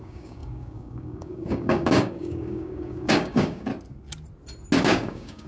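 Several sharp knocks, mostly in close pairs, over a faint low steady hum.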